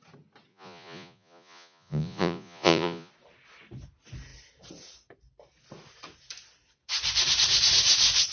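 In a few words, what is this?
hand rubbing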